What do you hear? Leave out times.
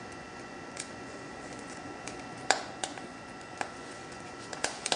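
Wood fire crackling and popping inside a BioLite camp stove, over a steady high whine from the stove's electric fan.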